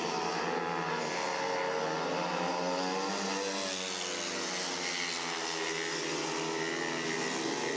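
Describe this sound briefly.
Several speedway motorcycles racing on a dirt oval, their single-cylinder engines rising and falling in pitch again and again as the riders open and close the throttle around the laps.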